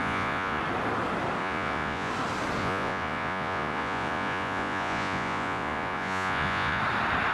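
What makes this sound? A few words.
siren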